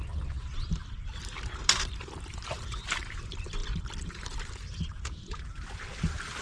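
Shallow muddy water and wet mud splashing and squelching as a person wades and handles a bucket, with a few brief sharp knocks scattered through.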